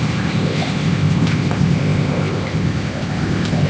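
Motorcycle engine idling close by, a steady low hum that holds on without revving.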